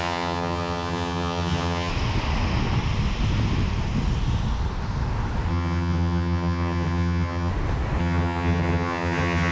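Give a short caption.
A car driving on wet roads in the rain.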